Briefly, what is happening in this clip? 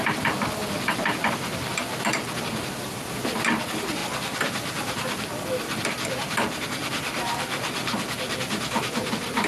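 Dried rice puffing in hot cooking oil in a mesh strainer, crackling and popping.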